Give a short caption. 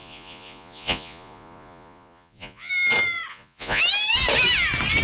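Cats meowing and yowling.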